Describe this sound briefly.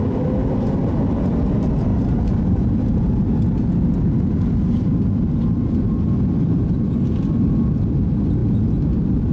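Cabin noise of a Boeing 737 MAX 8 taxiing, heard from a window seat: the steady rumble of its CFM LEAP-1B engines at low power, with airflow.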